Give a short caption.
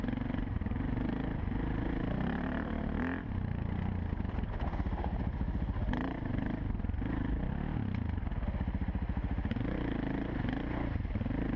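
Dirt bike engine running on the trail, its pitch rising and falling as the throttle opens and closes, with short clattering knocks over the bumps. Heard from the rider's helmet.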